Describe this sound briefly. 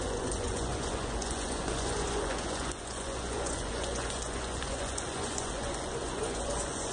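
Steady patter of falling water, like rain on leaves and hard surfaces.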